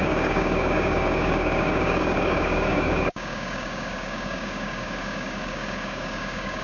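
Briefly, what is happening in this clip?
Drilling rig's engine running steadily as it bores.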